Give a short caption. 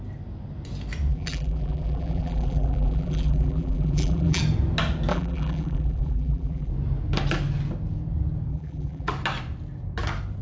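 Metal spatula scraping and clinking against a stainless steel tray as it scoops out mashed sweet potato, in irregular scrapes and clanks.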